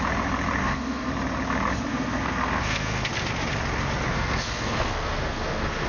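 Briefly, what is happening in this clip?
Heavy dump truck diesel engines running.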